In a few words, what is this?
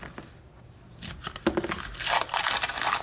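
paper wrapper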